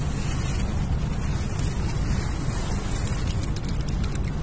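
Steady outdoor background noise: a low rumble with a high hiss over it, and a few faint clicks about three and a half seconds in.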